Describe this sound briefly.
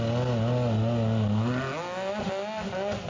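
Yamaha YXZ1000R side-by-side's three-cylinder engine revving hard under load on a steep rock climb.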